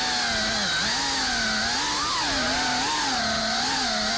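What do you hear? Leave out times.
FPV racing quadcopter's brushless motors and propellers whining.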